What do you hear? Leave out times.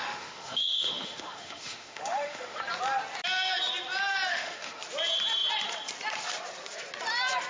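Players and onlookers shouting and calling out during an outdoor basketball game, with scattered thuds and clicks of play. Two short, shrill, high-pitched blasts sound.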